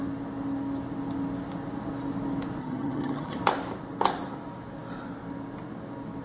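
A HIFU treatment machine hums steadily, likely its B-mode ultrasound probe motor turning the probe to capture the 90-degree image. The hum stops about three and a half seconds in and is followed by two sharp clicks about half a second apart. A few faint ticks come earlier.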